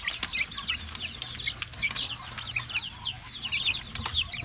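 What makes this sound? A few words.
chicks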